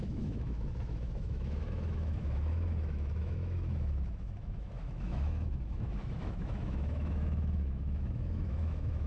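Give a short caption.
Small fishing boat's outboard motor running at low speed, with wind buffeting the microphone and water splashing against the hull, as a net is paid out over the side. A heavy, uneven low rumble runs throughout.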